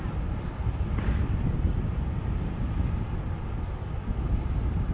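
Boat engines passing as a steady low rumble, mixed with wind buffeting the microphone.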